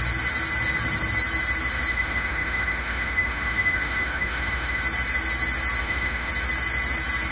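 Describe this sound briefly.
On-car brake lathe turning a mounted brake rotor while its cutting bits machine the rotor faces: a steady high-pitched squeal from the cut over the lathe's low motor hum.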